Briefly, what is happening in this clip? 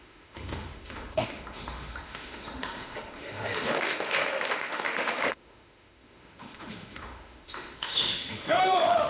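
Table tennis ball clicking off rackets and table in quick exchanges, in several rallies separated by short pauses. Loud voice shouts break in during the rallies.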